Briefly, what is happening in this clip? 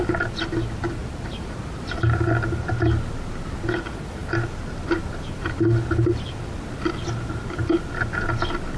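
House sparrows pecking and cracking sunflower seeds on a wooden platform feeder.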